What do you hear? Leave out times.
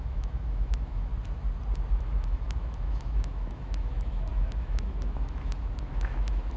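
Footsteps on a gritty concrete floor.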